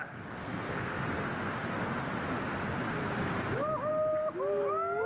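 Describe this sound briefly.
Whitewater rapids rushing around a raft in a narrow rock gorge.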